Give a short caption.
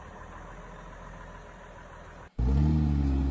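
A faint, steady engine rumble.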